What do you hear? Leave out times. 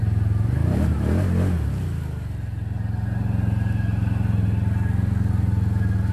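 Can-Am Outlander XMR 1000R ATV's V-twin engine running steadily under load as the quad drives through water and mud.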